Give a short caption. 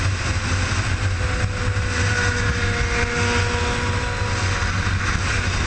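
BMW S1000RR sport motorcycle's inline-four engine running at freeway speed under a steady rush of wind and road noise.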